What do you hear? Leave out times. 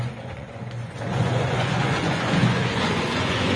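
American Flyer S-gauge model trains running on the layout's track: a low steady hum.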